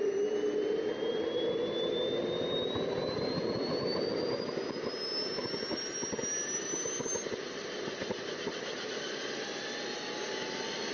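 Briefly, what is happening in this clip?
JetCat model jet turbine in a radio-controlled CH-53 helicopter spooling up, its high whine climbing steadily in pitch.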